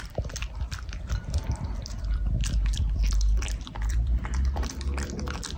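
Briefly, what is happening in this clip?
A cavoodle chewing and crunching pieces of roasted chestnut, a run of small sharp crunches and clicks.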